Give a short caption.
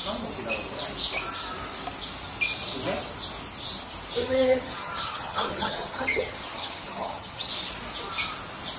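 Steady high-pitched chorus of insects, running unbroken, with scattered short bird chirps and faint distant voices beneath it.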